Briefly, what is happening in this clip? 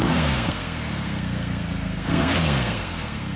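BMW R1250GS Adventure boxer twin, on its standard catted header with a Jekill & Hyde exhaust.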